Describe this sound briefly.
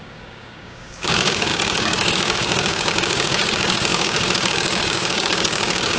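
A power wrench running a steering rack mounting nut off in bursts.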